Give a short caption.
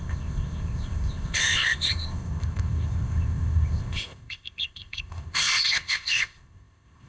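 Young cockerels attempting to crow.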